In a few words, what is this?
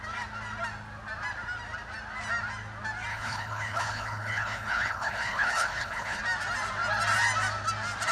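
goose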